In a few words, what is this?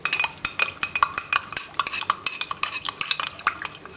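spoon in glass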